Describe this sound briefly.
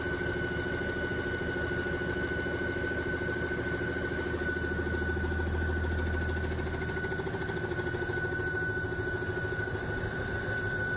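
Remanufactured 2006 Cummins ISB 5.9L common-rail six-cylinder diesel running steadily on a test run, with a constant high-pitched whine over the engine sound.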